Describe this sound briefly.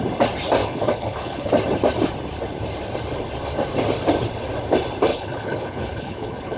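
Passenger train carriage running along the track, its wheels clacking and knocking over the rail joints in an uneven clatter, with a brief high squeal from the wheels in places.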